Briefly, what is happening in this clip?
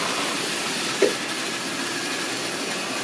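Model railway trains running on the track: the whine of small electric locomotive motors with the rattle of wagon wheels on the rails, swelling as trains pass close and fading as they move away.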